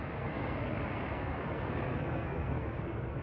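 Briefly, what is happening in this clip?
Wind buffeting the microphone over surf.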